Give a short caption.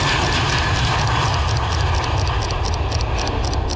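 Jet aircraft engine noise from a plane moving on the runway close by.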